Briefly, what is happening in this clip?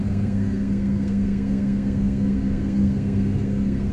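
Kubota M7172 tractor's four-cylinder turbo-diesel engine running steadily under load while pulling a plough, a constant drone heard from inside the cab.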